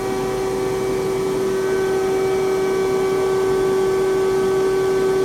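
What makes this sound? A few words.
air blower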